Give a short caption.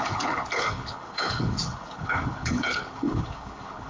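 A spoon clinking and scraping against a plate while eating: about half a dozen irregular, sharp clinks.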